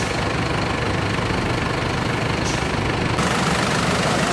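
An engine running steadily at idle, a low continuous rumble, with the background sound changing about three and a half seconds in.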